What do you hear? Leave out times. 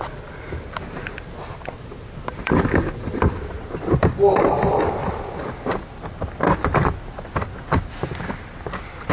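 Plastic clicks, knocks and scraping as a car's cabin air filter housing cover is unlatched and the filter slid out of the heater box behind the glovebox.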